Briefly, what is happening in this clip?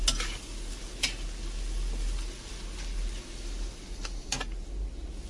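Metal spatula stirring squid in a steel wok, with repeated irregular scrapes and clacks of metal on metal over a steady sizzle.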